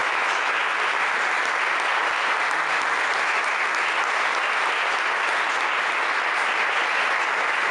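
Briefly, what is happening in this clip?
Audience applauding steadily, a dense, even patter of many hands clapping, with no break.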